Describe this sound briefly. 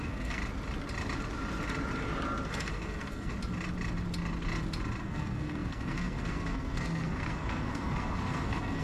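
Road traffic on a city street: a steady mix of passing cars and engines.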